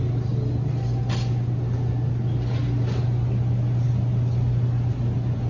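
Steady low droning hum of a motor vehicle, with a single sharp click about one and a half seconds in.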